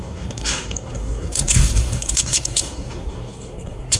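Gao Studio Rice Ball PEI fidget slider being slid between its magnetic positions: several sharp, irregularly spaced clicks as the plates snap into place, held by newly fitted stronger magnets.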